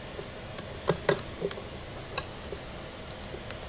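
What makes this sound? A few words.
handling noise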